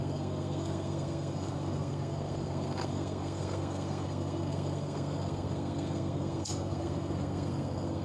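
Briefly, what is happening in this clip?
Steady low mechanical hum under a few light clicks and taps from a hollow dark-chocolate ball being handled.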